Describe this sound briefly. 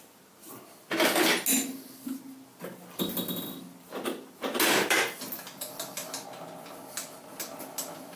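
Steel-on-steel clanks and clinks as a boring bar is loosened in a lathe's four-jaw chuck with a chuck key and slid out.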